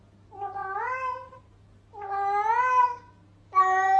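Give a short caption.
Cat meowing: three long, drawn-out meows that rise and fall.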